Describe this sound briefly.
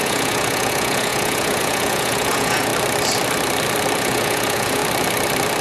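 A machine running steadily with an unchanging hum and faint clatter, with a few faint clicks scattered through.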